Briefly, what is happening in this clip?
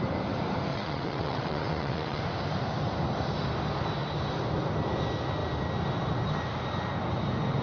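Boeing 767 jet engines spooling up for takeoff over a steady rumble.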